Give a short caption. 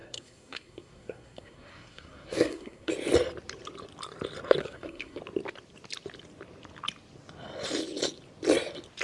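Close-miked mouth eating braised fish: biting, chewing and sucking the flesh off the bony, finned pieces. Many short wet clicks from the mouth, with a few louder bites.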